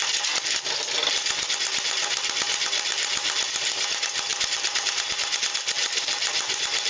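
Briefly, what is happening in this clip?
Mechanical power hammer pounding a red-hot flat iron bar with rapid, even blows, drawing it out.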